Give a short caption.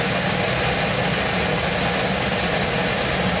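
ANYSORT VM optical colour sorter running while sorting mung beans: a loud, steady machine noise over a low hum.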